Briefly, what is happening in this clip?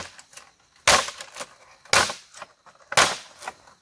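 Machete chopping a bamboo pole.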